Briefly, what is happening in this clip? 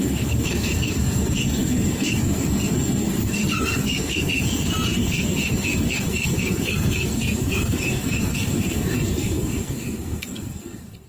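Outdoor ambience: a steady low rumble under a constant high insect whine.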